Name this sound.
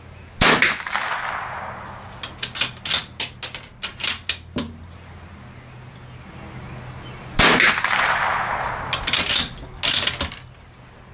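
rifle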